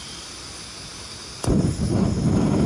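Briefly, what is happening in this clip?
Forest night ambience with a steady high-pitched insect drone.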